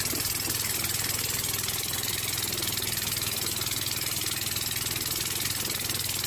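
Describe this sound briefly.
Wooden longtail boat's engine running steadily under way, a constant low hum, with the rush of water along the hull.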